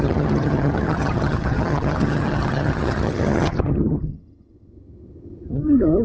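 Breaking surf, a wave's whitewater rushing and churning loudly around a microphone held at water level. About four seconds in the high end cuts off abruptly and, after a short low thump, the sound turns muffled and much quieter for about a second and a half as the camera goes under the wave.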